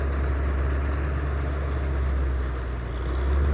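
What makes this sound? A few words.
tractor engine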